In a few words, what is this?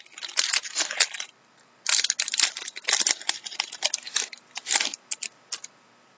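card packaging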